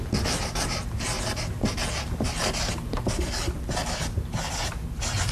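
Felt-tip marker writing on a paper easel pad: a faint run of short scratchy strokes with brief gaps between them as words are lettered.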